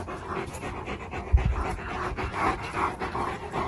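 Dogs panting fast and hard, about three breaths a second, worn out from running. A single low thump about one and a half seconds in.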